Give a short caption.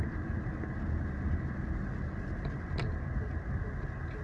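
Steady low rumble of a car driving along a road, engine and tyre noise heard from inside the cabin.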